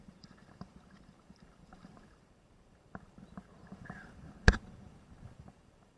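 Scattered light knocks from a small inflatable pontoon boat on the water, with one much sharper knock nearly four and a half seconds in.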